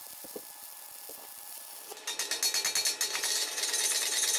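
Stick (arc) welder's arc giving a steady hiss for about two seconds, then stopping. The fresh weld is then cleaned of slag with a hand tool: loud, rapid metal-on-metal scraping and tapping, several strokes a second.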